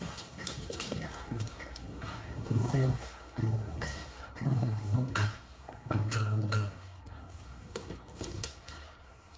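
Two French bulldogs growling in short low rumbles, over and over, while tugging a toy between them, with scattered sharp clicks and scuffles.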